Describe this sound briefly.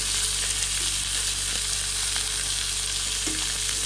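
Pork belly sizzling in its own fat on a hot flat iron griddle, being seared and charred to crisp the sides.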